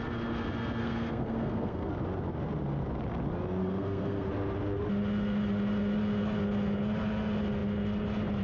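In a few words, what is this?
outboard motor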